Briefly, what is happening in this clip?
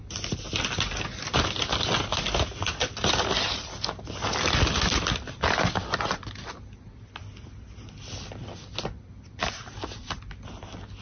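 Paper rustling and crinkling as a vinyl LP is slid into its paper inner sleeve and a printed insert is pulled out and handled.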